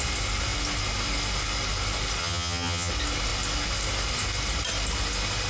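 Four breadcrumbed fish pieces frying in hot oil in a deep pan, a steady sizzle, the oil hot enough for crumbed fish. A single sharp click about four and a half seconds in.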